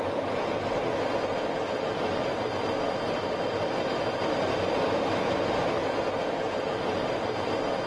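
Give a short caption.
Jet aircraft in flight: a steady, loud rushing engine and airflow noise, as heard from aboard a jet.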